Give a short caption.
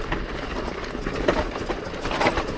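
Santa Cruz Bullit electric mountain bike rolling down a steep, rocky dirt trail: tyres crunching over dirt and stones, with the chain and frame rattling continuously over the bumps and wind rumbling on the microphone.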